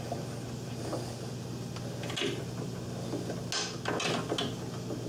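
Drill press table lock being tightened: a few metallic clicks, the sharpest a little past the middle, over a steady low hum.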